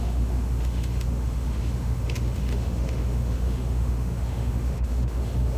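Outdoor park ambience: a steady low rumble with faint bird chirps here and there.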